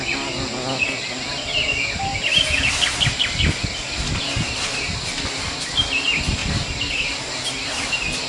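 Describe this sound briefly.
Outdoor ambience of insects: a steady high-pitched insect drone with short chirps repeating throughout and a low steady hum underneath.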